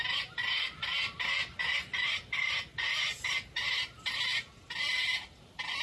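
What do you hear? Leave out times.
Wild jungle chicken calling.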